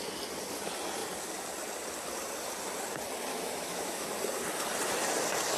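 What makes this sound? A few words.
stream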